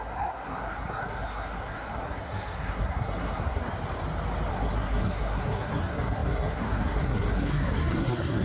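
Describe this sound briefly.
Electric multiple unit approaching and running past.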